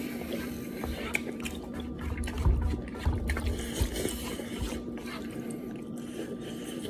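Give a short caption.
A man slurping and chewing instant noodles, with small clicks of wooden chopsticks against a frying pan.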